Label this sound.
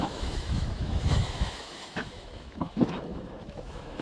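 dirt bike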